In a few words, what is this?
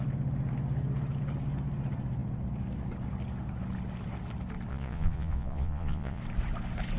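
motorboat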